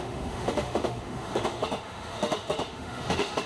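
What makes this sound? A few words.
train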